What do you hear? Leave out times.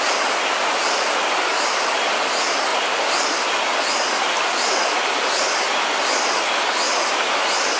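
Shallow stream running over rock cascades: a steady rushing hiss of water.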